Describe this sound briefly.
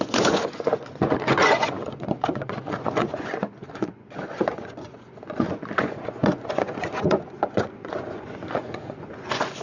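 Plastic wrapping on trading-card boxes and packs being torn and crinkled, with cardboard boxes handled and knocked on the table.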